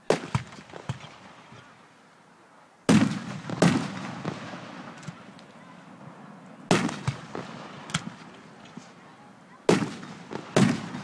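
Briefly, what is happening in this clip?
Aerial fireworks shells bursting.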